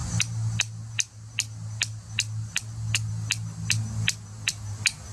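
Steel fire striker hitting a flint shard in glancing blows, a sharp click about two to three times a second, striking sparks onto char cloth held on the flint.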